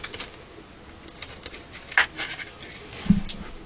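Trading cards being handled and slid against one another: faint scratchy rustles and light clicks, with one sharp click about halfway through and a dull bump near the end.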